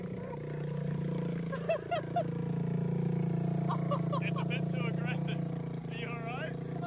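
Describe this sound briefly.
A small go-kart's 125cc single-cylinder four-stroke engine with a manual four-speed gearbox, being ridden hard.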